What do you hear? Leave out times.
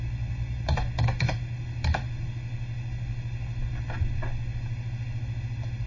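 Computer keyboard being typed on in short, irregular bursts of keystrokes.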